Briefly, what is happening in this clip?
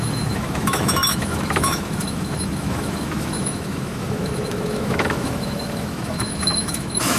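A truck's engine drone and road noise heard from its open wooden cargo bed, with the bicycles and load rattling and knocking a few times.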